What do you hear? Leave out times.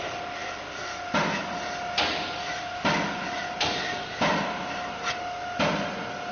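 Hacksaw cutting through an aluminium part clamped in a bench vise.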